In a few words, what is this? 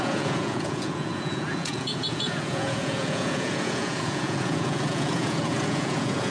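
traffic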